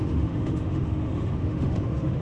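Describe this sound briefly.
Steady low rumble of a Scania 113 truck's diesel engine and tyre noise, heard inside the cab while driving.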